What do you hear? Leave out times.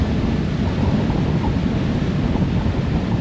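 Steady wind buffeting the microphone on the open deck of a moving ferry, over the rush of churned water from its wake.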